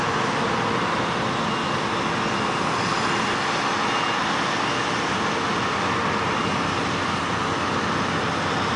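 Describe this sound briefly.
Combine harvester running while harvesting grain.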